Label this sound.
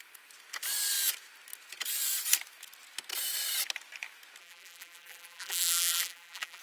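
electric screwdriver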